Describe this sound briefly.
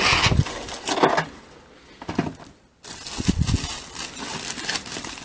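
Packaging being handled and unwrapped.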